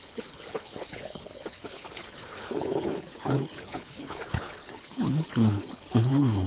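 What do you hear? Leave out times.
An insect chirping in a fast, even, high-pitched trill that runs on steadily.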